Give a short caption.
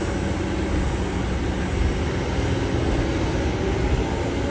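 Kobelco SK200 excavator's diesel engine running steadily under load with its hydraulics working, as the machine digs wet mud and swings to load a dump truck.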